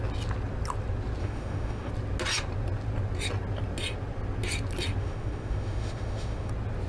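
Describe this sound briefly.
Close-miked eating sounds: soft mouth and chewing noises with a few sharp clicks and scrapes of a metal spoon on the food tray.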